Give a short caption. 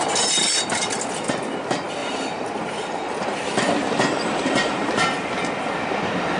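A Class 27 diesel locomotive runs past at speed hauling a train of coaches.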